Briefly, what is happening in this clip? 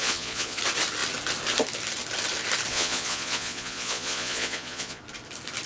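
Clear plastic packaging bag crinkling and rustling as it is handled, with many sharp crackles throughout.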